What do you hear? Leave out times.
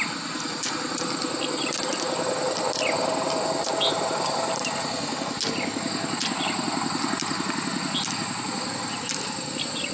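Pearls clicking against each other and the mussel shell in irregular sharp ticks as fingers pick them out, over a steady high drone of insects.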